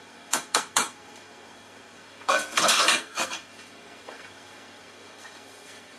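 A metal spoon clinking against a stainless steel saucepan, three quick knocks, then a longer clatter of dishes about two and a half seconds in.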